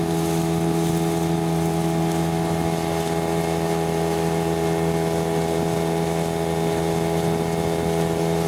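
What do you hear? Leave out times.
Motorboat engine running at a steady cruising speed as the boat travels across open water.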